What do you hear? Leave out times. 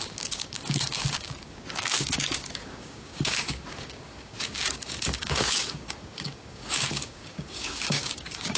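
Crinkling and rustling of a cat wand toy's metallic foil pom-pom and ribbon, in short irregular bursts as a kitten bats and wrestles it.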